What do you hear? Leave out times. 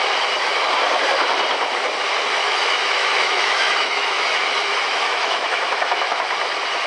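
Freightliner diesel locomotive passing with a long train of cement tank wagons. A steady whine from the locomotive comes first.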